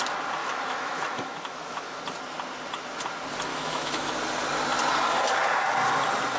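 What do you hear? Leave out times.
Tyre and road noise of a car driving, heard from inside the car.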